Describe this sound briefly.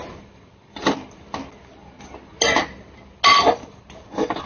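Steel spoon clinking and scraping against a glass bowl while mixing rice: four sharp clinks at irregular intervals, with softer taps in between.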